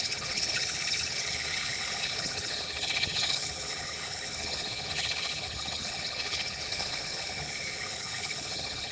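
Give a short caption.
Steel tomahawk head being hand-sanded with an abrasive pad, a rhythmic back-and-forth rasping scrub.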